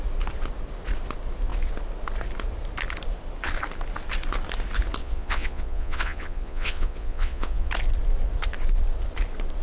quarry, Marušići, Croatia - void voices - stony chambers of exploitation - steps
a walk on stony platform, filled with sharp-edged small stones